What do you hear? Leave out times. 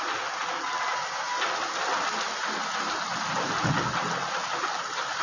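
Steady rain falling on a wet paved road and dirt roadside, an even hiss that holds at one level throughout.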